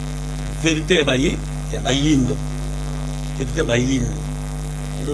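A man talking in short phrases with pauses, over a steady electrical mains hum with many overtones that runs under the whole recording.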